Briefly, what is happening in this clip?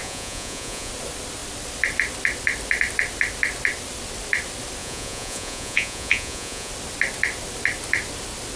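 Smartphone on-screen keyboard click sounds while a text message is typed: short, high ticks in quick runs of several taps with pauses between the runs.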